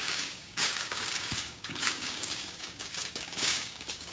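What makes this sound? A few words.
plastic bag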